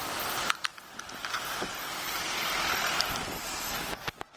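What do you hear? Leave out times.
Roadside traffic noise.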